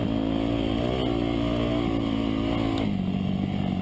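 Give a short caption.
Dirt bike engine heard up close from on board, revving up and down as the rider opens and closes the throttle along the race trail.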